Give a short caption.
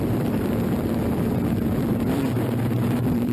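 An FPV model aircraft's motor and propeller running steadily, heard from the onboard camera, with wind rushing over the microphone; the motor's pitch wavers slightly.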